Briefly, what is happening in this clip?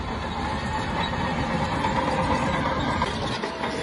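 Crawler bulldozer at work: the diesel engine runs steadily under load while the steel tracks clank and squeal, with scattered sharp knocks.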